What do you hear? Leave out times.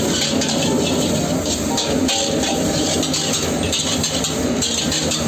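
Metal ladle scraping and knocking against an iron wok as fried rice is stirred and tossed over a gas burner: irregular clanks and scrapes over a steady noise.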